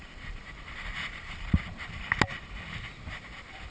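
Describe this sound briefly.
Steady outdoor noise of wind and water around a wading fly angler, with four sharp clicks or knocks from handling the fly rod and line.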